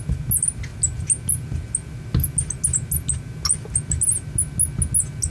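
Marker writing on the glass of a lightboard: a run of short, high-pitched squeaks, several a second, as a line of words is written, with one sharper tap about two seconds in.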